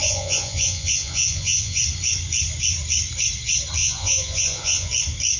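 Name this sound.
insect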